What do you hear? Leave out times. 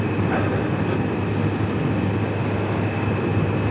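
Kawasaki Z H2 SE's supercharged inline-four running steadily at cruising speed under a steady rush of wind and road noise on the helmet microphone.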